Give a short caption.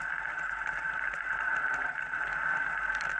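Mountain bike rolling fast over a rough dirt forest track, picked up by a camera mounted on the bike or rider: a steady rush of tyres and wind with frequent knocks and rattles over bumps.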